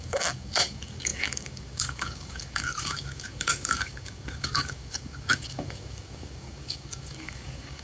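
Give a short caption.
Hands squeezing, kneading and stretching glossy glitter slime, making irregular sticky clicks and pops.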